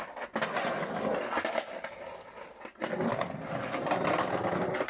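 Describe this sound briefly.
Skateboard wheels rolling over concrete ramps and transitions, a steady rumbling roll with occasional sharp knocks. It drops out briefly a few times.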